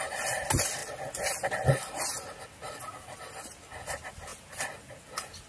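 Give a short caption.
Hard breathing close to the microphone from someone scrambling over rocks, with scattered knocks and scrapes from footsteps and handling.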